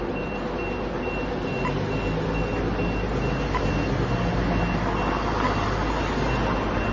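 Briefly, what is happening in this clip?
Pedestrian crossing push-button signal: a click.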